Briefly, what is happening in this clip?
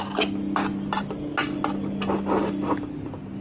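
Metal spoon clinking and scraping against a steel canteen cup while stirring cubes of Spam frying in soy sauce.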